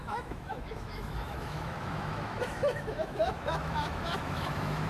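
City road traffic: a vehicle's engine hums steadily, growing stronger about one and a half seconds in, over a general traffic wash, with scattered voices of passers-by.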